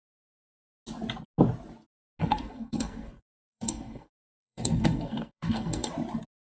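Computer mouse and keyboard clicks with desk handling noise, heard in six short bursts through a gated desk microphone that drops to dead silence between them.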